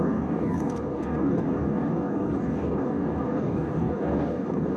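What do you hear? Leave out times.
Steady cabin drone of an Airbus A320-family airliner in flight: engine and airflow noise heard from a window seat over the wing, even and unchanging.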